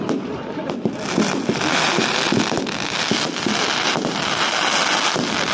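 Fireworks display: sharp bangs at uneven intervals, with a dense hiss of fireworks building up from about a second in and staying strong.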